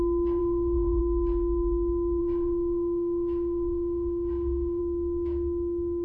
A short 10 minute meditation in the basement studio of Berkshire Pilates. The fading sound of the meditation bell reveals traffic, notably the low rumble of engines and boom of car stereos. The electric heater buzzes and clicking as it warms-up and together with the clock adds a sense of constancy to the sound of the space. (Spaced pair of MKH 8020s + SD MixPre6)